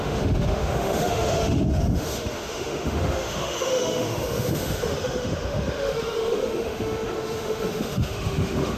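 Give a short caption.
JR West 225-series electric train pulling into the station, growing louder as it approaches.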